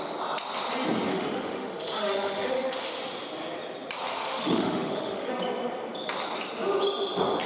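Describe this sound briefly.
Hand-pelota ball struck by bare hands and smacking off the court walls and floor in a rally.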